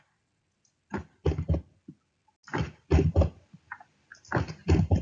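Computer keyboard keystrokes and mouse clicks in a few short clusters while typing into an equation.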